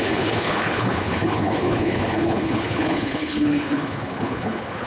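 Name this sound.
train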